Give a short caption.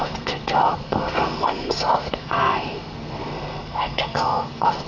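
A person whispering close to the microphone in soft breathy phrases with sharp hissed consonants, over a faint steady low hum.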